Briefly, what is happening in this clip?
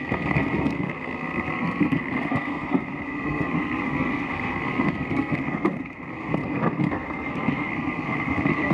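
Mountain bike rolling fast over a rocky, wet trail: a steady rumble of tyres on stones and rushing air, with frequent clicks and rattles from the bike jolting over rocks.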